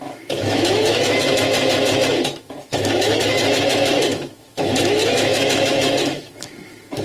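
Electric sewing machine stitching in short runs, stopping and restarting about four times as the fabric is guided around a curved seam. Each run opens with a rising whine as the motor picks up speed, under a rapid, even needle beat.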